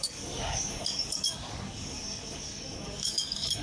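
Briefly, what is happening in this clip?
Metal teaspoon stirring a drink in a ceramic cup, clinking against the rim and sides in short irregular runs of light, sharp ticks.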